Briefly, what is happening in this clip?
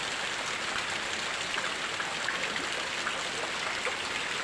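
Heavy rain falling steadily, with scattered sharp drop ticks against an even hiss of rainfall.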